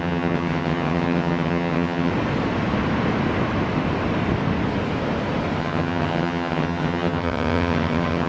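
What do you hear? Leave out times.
Steady noise of heavy ocean surf with wind on the microphone.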